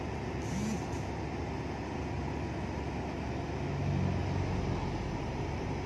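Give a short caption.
Steady engine and road hum heard inside a car's cabin as it idles and creeps forward in a traffic jam.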